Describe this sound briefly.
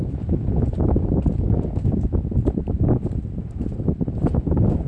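Wind buffeting the phone's microphone, a loud rumble that swells and dips throughout, with scattered small clicks and knocks.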